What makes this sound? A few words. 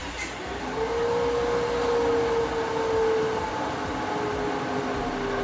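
planer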